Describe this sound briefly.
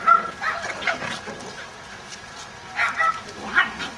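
Dogs at play, a Nova Scotia Duck Tolling Retriever puppy among them, giving short high yips and barks in two clusters.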